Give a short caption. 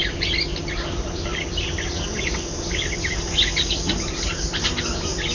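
A flock of budgerigars chattering and chirping: many quick, overlapping calls without pause, a few sharper ones standing out over a steady low hum.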